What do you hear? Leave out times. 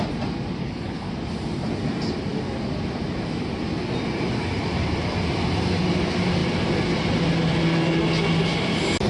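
Train running through the station on the rails.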